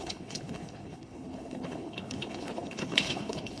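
Electric skateboard wheels rolling over stamped concrete paving: a steady rough rolling noise with irregular clicks and rattles as the wheels cross the joints in the stones.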